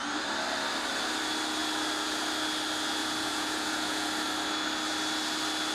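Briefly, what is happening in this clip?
Ryobi 1600 PSI electric pressure washer running while the Chemical Guys Big Mouth foam cannon sprays foam: a steady motor-and-pump whine over the hiss of the spray.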